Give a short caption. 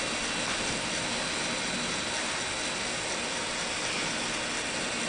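Steady hiss with a few faint steady hum tones underneath: the background noise of the recording, with no other sound standing out.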